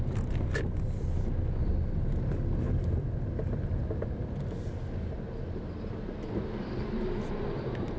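Steady low rumble of a car's engine and tyres heard from inside the cabin while driving along a street, with a few small clicks and rattles in the first second.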